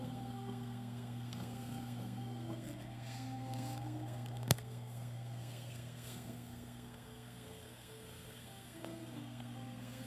Owner operating the old sewing machine. 老闆使用老式裁縫機
West Central District, Tainan City, Taiwan, 23 March 2014, ~16:00